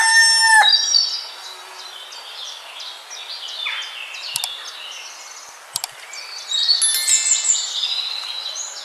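A rooster crowing, its call ending about half a second in, followed by small birds chirping and calling, busiest about six and a half to seven and a half seconds in, with two short clicks in between.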